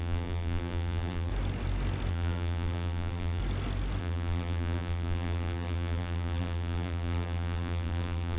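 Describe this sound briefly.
Miniature wheat thresher running, driven by a small motor: a steady machine hum with a fast flutter.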